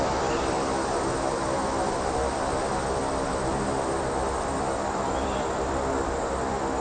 Utena, Lithuania, natural drone
some metallic gate guarding the road to the arboretum. I placed two micro mics into the tubes of the gates and...there was drone.